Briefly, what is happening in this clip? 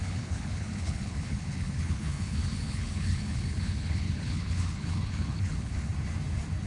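Freight cars of a long train rolling slowly through a grade crossing: a steady low rumble with the clack of wheels over the rail joints.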